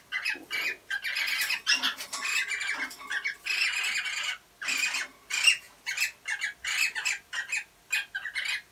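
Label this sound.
cockatiel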